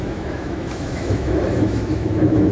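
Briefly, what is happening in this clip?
Siemens Nexas electric train running along the line, heard from inside the carriage: a steady rumble of wheels on rails with a hum underneath and a few faint clicks.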